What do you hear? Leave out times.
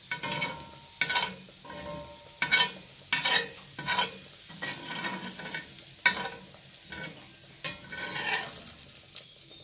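Metal slotted spatula scraping and scooping fried onions across a cast-iron skillet, in clusters of short scrapes and ringing metal clinks, with the oil sizzling faintly in the hot pan.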